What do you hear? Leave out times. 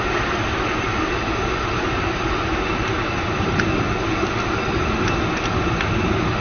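Steady background hum with a few faint sharp clicks.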